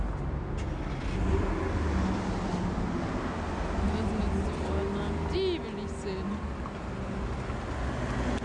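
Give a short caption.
Street traffic.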